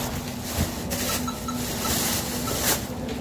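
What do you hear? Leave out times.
Thin plastic grocery bags rustling and crinkling as produce is packed at a stainless-steel checkout counter.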